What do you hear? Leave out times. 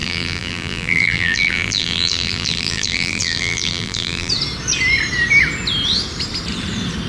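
A dense chorus of small birds chirping and twittering, many short rapid calls overlapping without a break.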